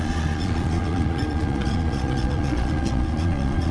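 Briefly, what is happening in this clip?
Steady low rumble inside the cabin of a Boeing 747-400.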